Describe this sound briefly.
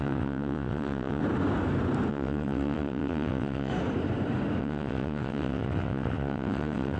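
Inside a Siemens R160B subway car running through a tunnel.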